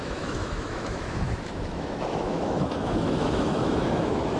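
Waves breaking and washing up on a sandy beach, under steady wind buffeting the microphone.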